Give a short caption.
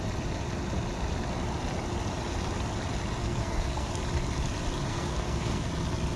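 Steady outdoor noise of wind on the microphone and the spray of the pond's fountain, with a faint steady hum.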